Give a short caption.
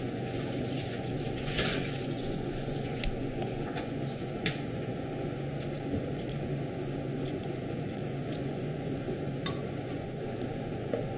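Scattered light clicks and clinks of a small knife and roselle seed pods against a stainless steel bowl as the pods are pushed out of the calyces. A steady background hum runs underneath.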